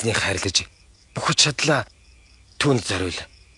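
Crickets chirping in a steady, evenly pulsed high trill behind a man's voice speaking in three short phrases.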